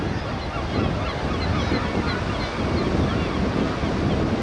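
Wind buffeting the microphone over the wash of choppy sea waves, with many faint, short high-pitched calls scattered through.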